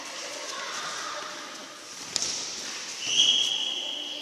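A referee's whistle blown in one long, steady blast near the end, the loudest sound here. It is preceded about a second earlier by a sharp thud of the futsal ball being kicked on the court.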